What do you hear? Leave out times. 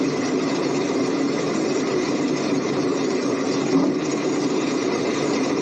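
Steady mechanical running noise, like a vehicle engine, over flooded-street ambience.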